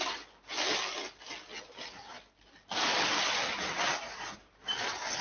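Crumpled brown packing paper crinkling and rustling as an item is unwrapped from it, in four bursts with short lulls between.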